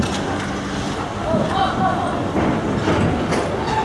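Aerial firework shells bursting: a few sharp bangs, one just after the start and another about three and a half seconds in, over a continuous rumble of the display.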